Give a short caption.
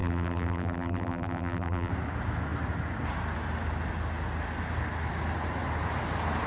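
Busy city street traffic.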